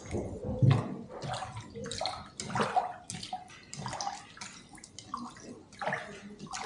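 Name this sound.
water splash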